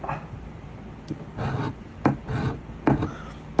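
A coin scratching the coating off a paper scratch-off lottery ticket in short rasping strokes, with a few sharp ticks of the coin against the card.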